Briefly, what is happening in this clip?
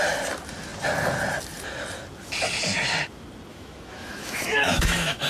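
A man gasping and breathing hard in short bursts.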